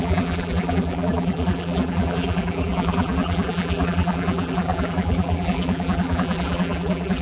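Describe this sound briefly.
Grumman TBM-3E Avenger's 14-cylinder Wright R-2600 Twin Cyclone radial engine running steadily at idle, its propeller turning, with an even rumbling beat that holds the same pitch throughout.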